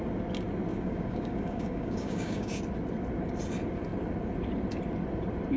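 Steady low rumble of an idling car heard from inside the cabin, with a few brief slurps of noodles over it.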